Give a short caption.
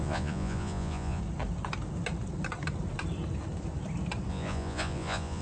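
Spoon clicking and scraping against a ceramic bowl in irregular strokes as thickening grits are stirred.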